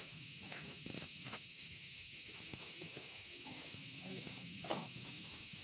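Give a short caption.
Dense chorus of insects, an even high-pitched hiss that never lets up, with faint footsteps on the path beneath it.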